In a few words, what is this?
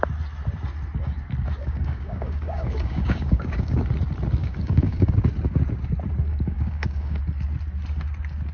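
horse hooves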